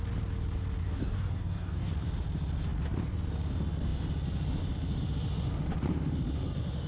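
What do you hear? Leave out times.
Kawasaki Vulcan 1700 Vaquero's V-twin engine running steadily at highway cruising speed, heard from the rider's position with wind and road noise.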